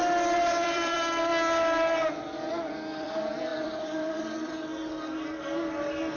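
Racing powerboat engine running at high revs as the boat passes, its pitch sliding slowly down. About two seconds in, the sound drops lower and quieter and settles to a steady note as the boat moves away.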